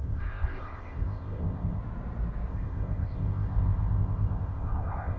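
Steady rumble of city street traffic, with a vehicle horn sounding once, briefly, about half a second in.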